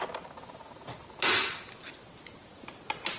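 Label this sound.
art tools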